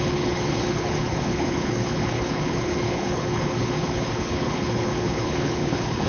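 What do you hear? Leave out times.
Komo VR510 Fusion 5-axis CNC router running: a steady machine noise with a constant hum.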